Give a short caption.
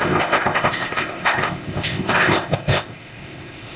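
Aluminium pressure canner lid set on the pot and twisted shut, metal scraping and grinding against the rim in several bursts over the hiss of the water heating inside.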